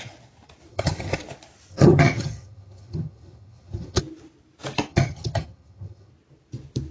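Cards being handled and shuffled: a few short, irregular bursts of papery clicking and rustling, the loudest about two seconds in.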